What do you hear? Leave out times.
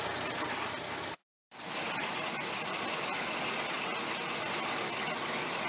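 Piling rig's winch machine engine running steadily, a loud even mechanical noise.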